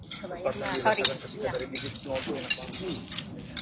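Indistinct talking at a dinner table, with metal cutlery clinking against plates several times.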